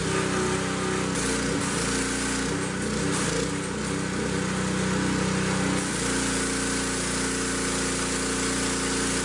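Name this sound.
pressure washer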